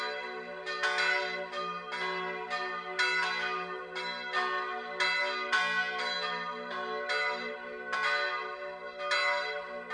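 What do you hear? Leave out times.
Full peal of three church bells tuned F-sharp, B and D-sharp (fis', h', dis''), cast in 1582, 1604 and 1947, swinging and ringing together.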